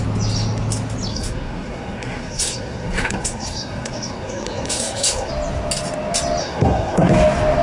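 Steel saw chain clinking and rattling against its guide bar as it is handled and fitted around the bar, in many small irregular metal ticks, with two knocks near the end as the bar is set onto the chainsaw's body.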